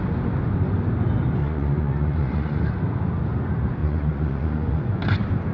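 Steady low rumble of city traffic, with a single sharp knock about five seconds in.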